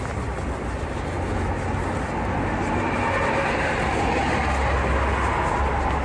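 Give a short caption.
Cloth rubbing over an alloy car wheel as it is wiped and polished, over a steady low rumble.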